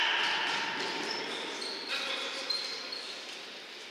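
Sound of a futsal game in play in a reverberant sports hall: players calling out, with the ball being kicked and players moving on the court floor. It is loudest at the start and fades slowly.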